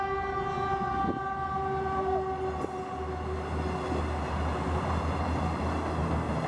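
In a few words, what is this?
train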